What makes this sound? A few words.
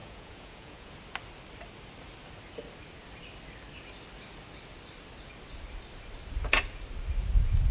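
staple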